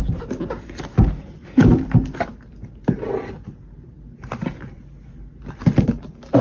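Cardboard box being handled and opened: a scattering of short knocks and thumps as the lid is pulled off and the box is moved about, with a brief rustle near the end.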